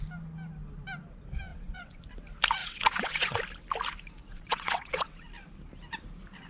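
Birds honking, loudest from about two and a half to five and a half seconds in, over faint chirping calls repeating at a steady pace.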